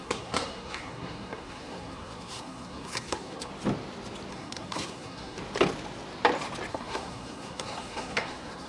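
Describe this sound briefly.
Scattered clicks and knocks of a wrench and a loosened ribbed accessory drive belt being worked off the engine's pulleys by hand, over a faint steady hum.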